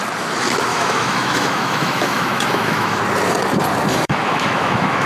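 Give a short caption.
Skateboard on concrete: wheels rolling steadily.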